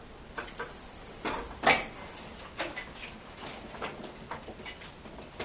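Irregular faint clicks and light knocks of plastic wiring-harness connectors being unclipped by hand in a car's engine bay, the loudest a little over one and a half seconds in.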